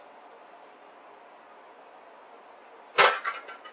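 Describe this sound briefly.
Stainless steel mixing bowl and spoon as watermelon salad is scraped out into a serving bowl: faint steady kitchen background for most of the time.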